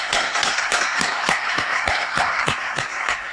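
Applause: one person's loud, evenly spaced hand claps right at the microphone, about three a second, over a steady wash of audience clapping.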